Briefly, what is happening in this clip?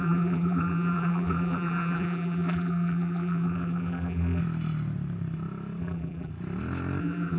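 Pit bike engine revving up and down over and over as the rider throttles up into wheelies, its pitch rising and falling with each blip of the throttle.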